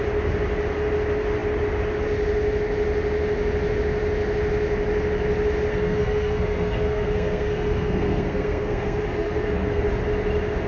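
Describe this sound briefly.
A pilot boat's engines running steadily underway: a constant heavy drone with a steady whine held at one pitch.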